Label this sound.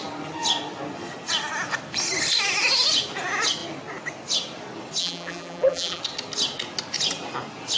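animal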